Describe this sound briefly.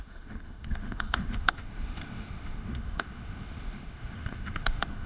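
A powsurf board sliding and carving through snow.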